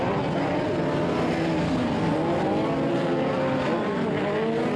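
Several Volkswagen Beetle autocross race cars' air-cooled flat-four engines revving hard, their pitches rising and falling over each other as they race round a dirt track.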